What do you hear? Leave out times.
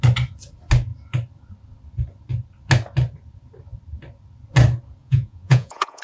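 Hand tools clicking and scraping on a laptop's plastic top case and metal keyboard shield as the shield is pried loose.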